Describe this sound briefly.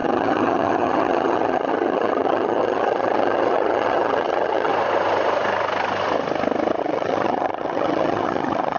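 Helicopter approaching and descending to a hover over a landing pad.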